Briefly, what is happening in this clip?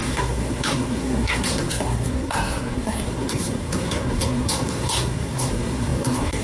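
Kitchen clatter: dishes, pots and utensils knocking and clinking at irregular intervals, a few strikes ringing briefly, over a steady low hum.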